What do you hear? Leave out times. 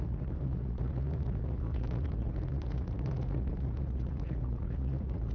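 Atlas V 551 rocket at liftoff and ascent, its RD-180 main engine and five solid rocket boosters making a very loud, steady rumble with crackling.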